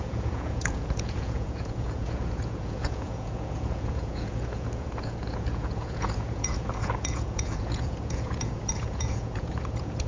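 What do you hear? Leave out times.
Close-miked chewing of a mouthful of cooked rice.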